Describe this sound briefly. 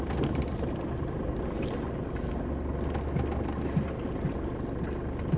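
Mitsubishi Pajero Mk2 driving over a rough dirt track, heard from inside the cabin: the engine runs with a steady low drone, with scattered knocks and rattles from the bumpy ground.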